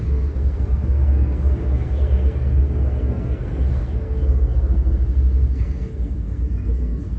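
Low, fluctuating rumble of wind buffeting the microphone outdoors, with a few faint, short bird chirps.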